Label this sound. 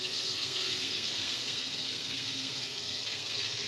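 frying fish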